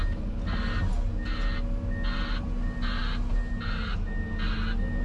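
Heavy-plant reversing alarm pulsing about every 0.8 seconds, each pulse a hiss-like rasp rather than a pure beep, over a diesel engine running steadily.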